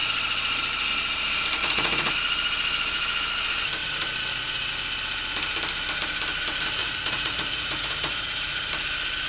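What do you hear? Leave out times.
Electric handheld tufting gun running, punching yarn through the backing cloth with a steady high-pitched whir.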